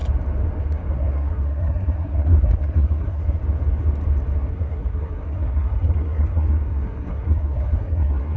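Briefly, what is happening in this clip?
Mercedes W124 220CE's 2.2-litre four-cylinder engine and its tyres on the road while driving at a steady pace, heard as a constant deep rumble. Small clicks and rattles come through now and then.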